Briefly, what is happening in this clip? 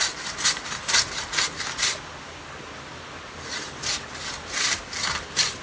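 Pole-mounted Japanese pruning saw cutting into a branch high in a tree.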